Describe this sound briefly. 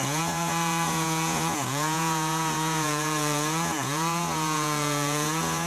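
Two-stroke chainsaw cutting into a sengon tree trunk.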